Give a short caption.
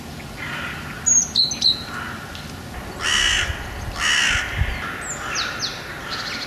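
Crows cawing.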